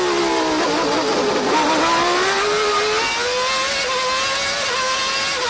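McLaren-Honda Formula One car engine heard from the onboard camera: the revs fall as the car slows for a corner, then climb again as it accelerates out and hold a high, steady note, dipping briefly a couple of times near the end.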